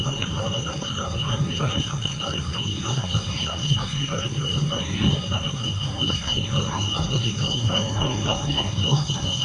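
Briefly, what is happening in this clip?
Night-time field ambience.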